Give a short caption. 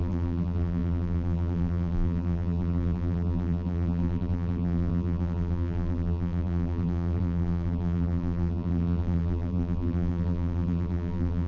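Steady low rumble of road and wind noise inside the cabin of a 2024 Mercedes-Benz C220d diesel saloon on the move, holding at an even level with no change in pace.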